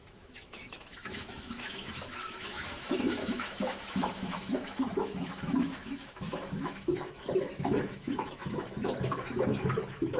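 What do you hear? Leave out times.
Green heating fluid poured from a plastic jug into a radiator heating system's filler, gurgling and glugging irregularly as it runs in slowly.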